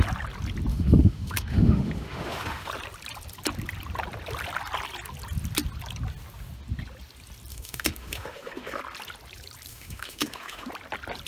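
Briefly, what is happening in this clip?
Tandem canoe paddling on a lake: paddle blades dipping and pulling through the water in an unhurried stroke rhythm, with splashes and water trickling off the blades.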